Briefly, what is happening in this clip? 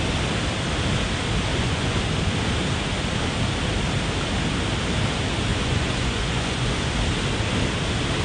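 Waterfall pouring over a dam: a steady, unbroken rush of falling and splashing water.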